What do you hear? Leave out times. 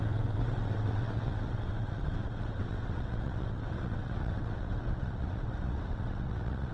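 Yamaha Roadliner motorcycle's V-twin engine running at a steady pitch, under a constant rush of wind and road noise.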